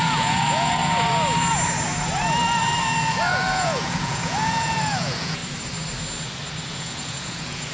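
Marine One helicopter running on the ground, a steady engine hum with a thin high whine. Several voices call out over it during the first five seconds, then only the helicopter is left, a little quieter.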